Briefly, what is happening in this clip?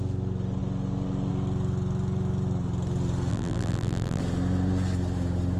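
Cub Cadet 190cc self-propelled walk-behind lawn mower's single-cylinder engine running steadily while mowing tall grass and weeds, its loudness rising and falling slightly as it moves.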